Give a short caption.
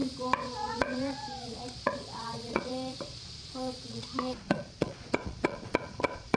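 Wooden pestle pounding in a wooden mortar.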